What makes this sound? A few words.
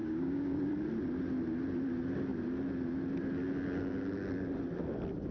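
motorcycle engine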